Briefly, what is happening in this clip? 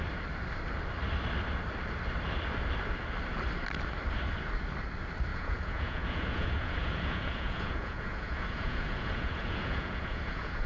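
Wind buffeting the action camera's microphone with the rush of water under a kiteboard riding through light chop, a steady noise with a deep rumble.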